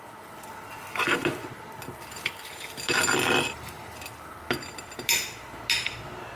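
Metal spoon scraping and clinking against a ceramic plate as it cuts through a soft bowl cake, in about six short strokes; the longest and loudest scrape comes about three seconds in.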